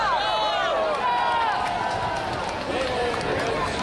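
Crowd of many voices at once, chattering and calling out, with several loud calls in the first second and one voice held for about a second after that.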